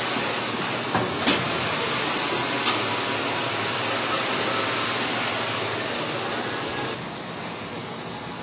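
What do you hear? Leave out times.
All-Fill Model 1545 piston filling machine running.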